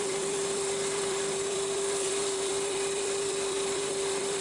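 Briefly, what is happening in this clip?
Wood copy lathe running, its cutter shaving a spinning wood blank into a turned spindle: a steady pitched hum under an even hiss of cutting.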